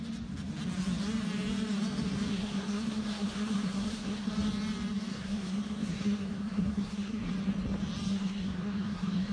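A pack of motocross bikes racing, with many engine notes revving and rising and falling in pitch and growing louder about a second in, over a steady low drone.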